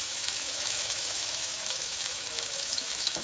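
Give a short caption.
Masala-coated seer fish (king mackerel) slices shallow-frying in hot oil in a nonstick pan: a steady sizzle.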